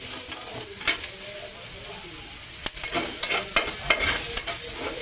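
A metal spatula scraping and knocking irregularly against an aluminium wok as ginger, garlic and onion sauté in a little oil, over a steady sizzle.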